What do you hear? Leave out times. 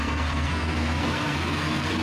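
Loaded Hino FG8J cargo truck's diesel engine running steadily as the truck drives slowly past, mixed with light road traffic.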